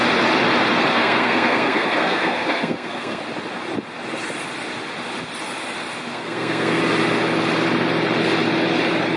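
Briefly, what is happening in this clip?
Self-service petrol pump dispensing fuel: a steady rushing noise of fuel flowing.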